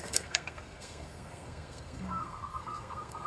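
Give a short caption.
Chickens in the background.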